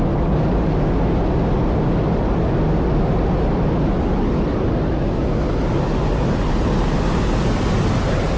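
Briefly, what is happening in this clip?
Steady rush of water falling and churning in a small waterfall.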